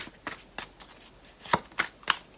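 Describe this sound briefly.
A tarot deck being shuffled by hand: a run of irregular, short, sharp card clicks.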